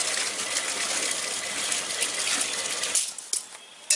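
Electric grinder motor running steadily while grinding chutney, then switched off about three seconds in. A couple of sharp metallic clatters of steel vessels follow near the end.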